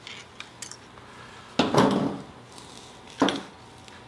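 Light clicks of a metal pick prying small parts out of the centre of a Keihin carburetor's diaphragm slide. Two louder knocks of parts being handled on the bench come about two seconds in and again near three and a half seconds.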